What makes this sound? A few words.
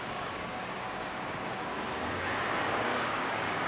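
traffic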